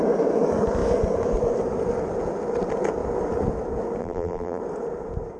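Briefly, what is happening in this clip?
Skateboard wheels rolling over rough asphalt, heard close up from a camera riding along.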